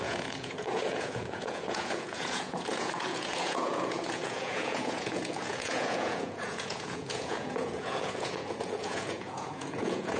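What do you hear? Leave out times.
Cardboard parcel being handled and opened by hand: irregular crinkling and crackling of the corrugated box and its packing, with scattered knocks.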